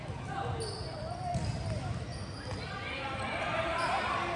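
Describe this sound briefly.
A basketball bouncing on a hardwood gym floor, with voices of players and spectators calling out, all echoing in a large gym. Brief high squeaks of sneakers on the floor come now and then.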